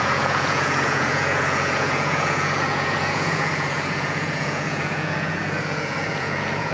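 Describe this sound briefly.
Four-wheel-drive vehicle's engine running while driving an off-road track.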